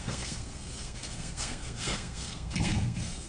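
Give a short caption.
Wiping and scrubbing inside a kitchen cabinet by hand: a run of short rubbing strokes against the cabinet surface.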